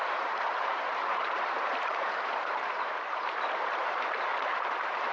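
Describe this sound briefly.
Shallow rocky stream running over stones: a steady rush and babble of water, with small splashes flecking through it.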